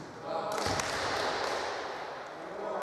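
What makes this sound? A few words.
basketball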